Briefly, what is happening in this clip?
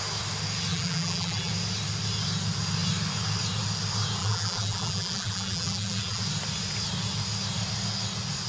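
Insects chirping in a steady, pulsing high-pitched chorus over a low steady rumble.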